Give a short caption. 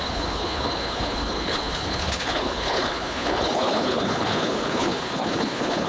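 Stacked plastic crates of glass beer bottles toppling and crashing down: a continuous clatter of crates and clinking, breaking bottles, with louder surges of falling crates, over a thin steady high tone.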